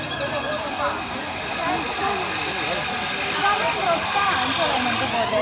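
Chatter of children's voices over steady traffic noise. Near the end an emergency-vehicle siren starts up, rising in pitch.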